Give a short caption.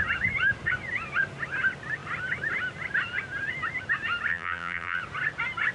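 A chorus of coyotes yipping and howling together, many wavering high calls overlapping in a continuous jumble.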